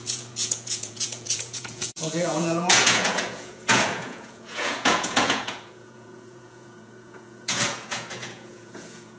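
A hand-pumped oil sprayer misting cooking oil over bacon-wrapped chicken drumsticks in a metal baking tray, a quick run of short hissing sprays. Then metal baking trays clatter and scrape as they are slid onto oven racks, over a low steady hum.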